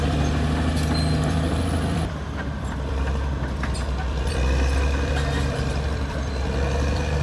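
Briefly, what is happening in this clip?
Caterpillar D6R XL crawler dozer's diesel engine working under load as it pushes soil and brush.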